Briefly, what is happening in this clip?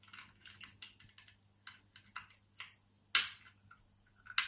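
Metal picking tools clicking and scraping against the levers and warding inside a vintage Century four-lever hook-bolt mortice lock as it is picked: quite a bit of noise, in irregular small clicks with a few louder ones.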